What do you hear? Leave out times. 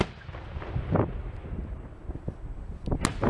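Aerial firework shells bursting: a run of sharp bangs and cracks at irregular intervals, some in quick pairs, with a low rumble between them.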